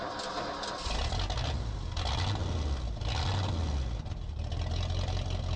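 Old Ford flatbed truck's engine catching about a second in, then running with a deep rumble that swells with a few revs.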